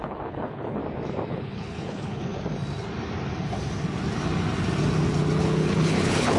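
A group of motorcycles, mostly Ducati V-twins, riding toward and past the listener, their engines getting steadily louder as the column comes closer.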